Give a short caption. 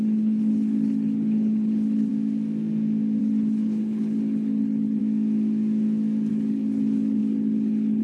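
Boeing 747-200 jet engines heard from inside the passenger cabin during the climb after takeoff: a loud, steady drone with a strong deep hum over airflow noise.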